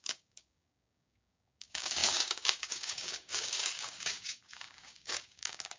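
Strips of small zip-lock plastic bags of round diamond-painting drills crinkling as they are handled and set down. A couple of light clicks come first, then a longer bout of crinkling from about one and a half seconds in, tailing off into a few scattered crackles.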